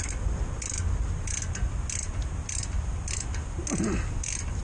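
Small hand ratchet clicking in short bursts, about one and a half times a second, as its handle is swung back and forth to undo a Torx screw at the rear wheel hub.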